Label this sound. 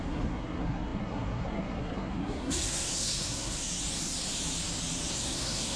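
spray gun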